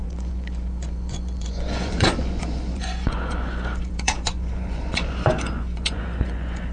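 Hobby knife cutting through a subwoofer driver's tinsel leads and fabric spider: irregular sharp snicks and clicks, with a quick cluster near the end.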